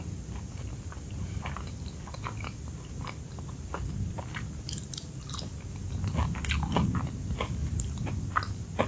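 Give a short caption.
A person eating with close-up mouth sounds.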